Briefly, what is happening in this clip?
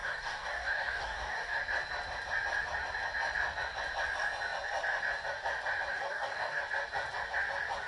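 Model steam locomotives with DCC sound decoders running, their small speakers playing steam sounds over the clatter of wheels on the track.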